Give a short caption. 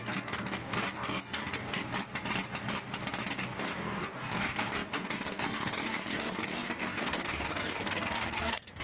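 Chevrolet Opala inline-six engine running at a steady idle.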